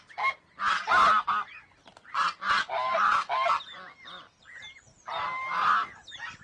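Domestic white geese honking loudly: a series of about five harsh honks.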